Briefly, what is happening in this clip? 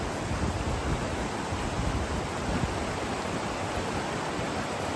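River rapids rushing steadily as water pours over and between rocks.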